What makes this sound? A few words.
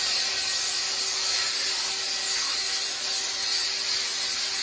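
belt sander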